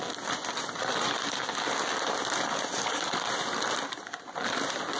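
Paper wrapping of a steamed silk bundle crinkling and rustling as it is unrolled by hand, with a brief lull about four seconds in.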